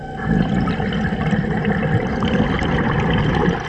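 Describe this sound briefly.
Scuba diver breathing through a regulator underwater: a hissing inhalation.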